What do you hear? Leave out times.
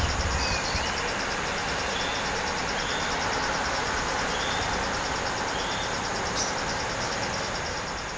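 Insects trilling in a steady, evenly pulsed high rhythm, with a few short bird chirps.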